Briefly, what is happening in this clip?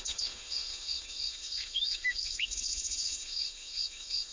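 Crickets chirping in a steady, high, pulsing trill.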